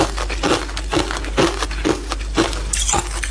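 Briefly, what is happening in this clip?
Close-miked crunching and chewing as a person bites into hard, crystalline pale-yellow chunks.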